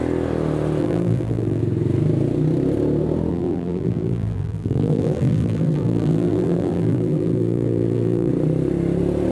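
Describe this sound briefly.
Suzuki LT-Z250 quad's single-cylinder engine revving up and easing off again and again as it is drifted on snow.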